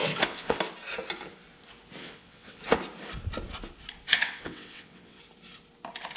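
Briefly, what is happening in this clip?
Wrench clinking and scraping on metal while the M10 bolts holding a riding mower's engine cooling fan are broken loose and turned out: irregular metallic clicks and rattles.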